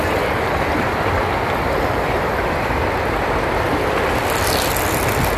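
Steady, even outdoor rushing noise with no distinct events standing out.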